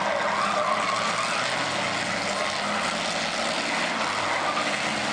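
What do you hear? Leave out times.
Demolition derby cars' engines running and revving in a steady din, with faint whines rising and falling in pitch.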